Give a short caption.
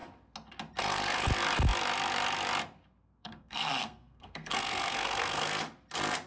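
Cordless impact driver hammering a bolt into an engine mount bracket in a series of bursts, about seven in all.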